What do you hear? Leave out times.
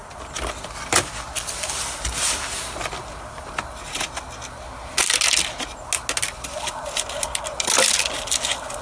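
Hands handling and resetting a homemade plastic-bottle bird trap: scattered sharp clicks, crackles and knocks from the thin plastic bottle, its cut-off door and the wire lever, with several louder knocks spread through.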